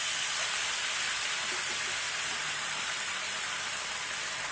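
Freshly washed, still-wet red spinach leaves sizzling steadily in hot oil in a frying pan. The water left on the leaves from washing hissing as it hits the oil.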